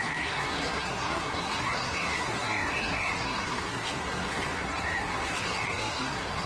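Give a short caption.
Small birds chirping in short, repeated calls over a steady outdoor background noise.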